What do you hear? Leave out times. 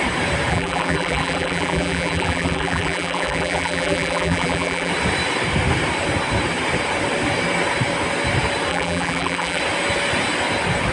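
Steady rumbling background noise with a faint hiss, like a passing train or running machinery, with no clear rhythm.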